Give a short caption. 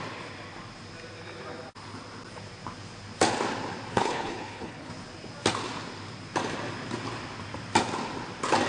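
Tennis balls struck by rackets and bouncing on an indoor court during a baseline rally drill: a rapid, uneven series of sharp hits and bounces, each with a short echo from the hall.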